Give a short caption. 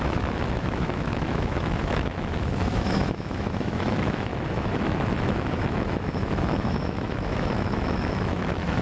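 DJI Phantom quadcopter's motors and propellers humming steadily in flight, heavily masked by wind rushing over the onboard camera's microphone.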